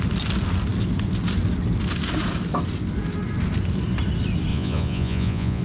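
Dry red dirt lumps crumbled and broken apart by hand: an irregular run of small dry crackles and crunches as the soil breaks and loose grains fall, over a steady low rumble.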